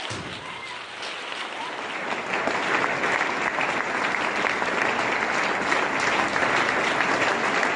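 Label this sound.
crowd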